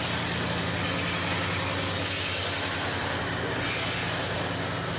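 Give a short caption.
Diesel engines of a pair of CC 205 diesel-electric locomotives running steadily at a low, idling speed, a deep, even engine sound.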